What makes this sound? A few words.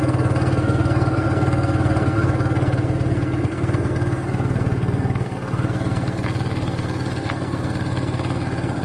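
scooter engine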